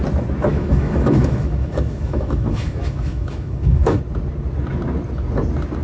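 A TV's plastic frame and panel being handled: a few light knocks and clicks, the loudest pair about three and a half seconds in, over a low steady background hum.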